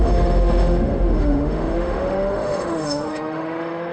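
Car engine revving, its pitch dipping and rising several times as it slowly fades, over a deep rumble that dies away in the first couple of seconds.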